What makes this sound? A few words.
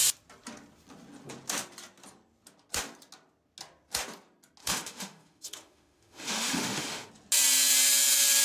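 power drill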